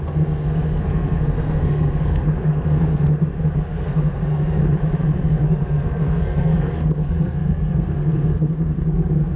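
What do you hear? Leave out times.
Steady wind rush on the microphone and tyre rumble from a road bicycle riding at race speed.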